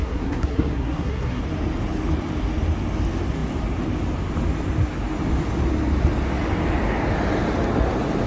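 Steady low rumble of city traffic, with one vehicle's noise swelling as it passes about two-thirds of the way through.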